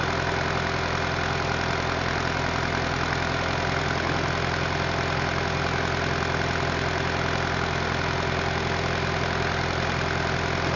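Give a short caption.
Engine of a 1940s Kohler electric light plant running steadily at an even speed, driving the generator with a box fan as its load. It is keeping itself going on its rebuilt diaphragm fuel pump after being started on fuel poured down the carburetor.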